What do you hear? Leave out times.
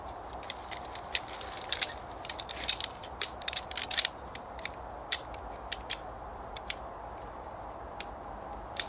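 Metal frame poles of an Alite Mantis 2.0 folding camping chair clicking and clacking as they are unfolded and fitted together.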